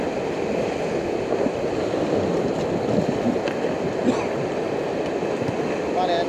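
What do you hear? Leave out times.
Rushing river rapids: a steady churning whitewater noise around a raft moving through them, with a few faint, brief voices.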